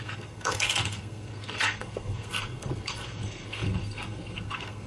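Crisp Flamin' Hot Doritos tortilla chips topped with cheese being bitten and chewed close to the microphone: a cluster of crunches about a second in, the sharpest crunch about two seconds in, then smaller irregular crunches.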